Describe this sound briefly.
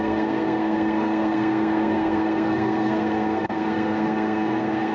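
Old drill press running, a steady even hum of several held tones from its motor and oil-filled gearbox.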